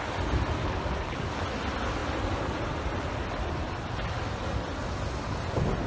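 Heavy wind buffeting the microphone, a steady low rumble that gusts up and down, over small waves breaking on a sandy beach.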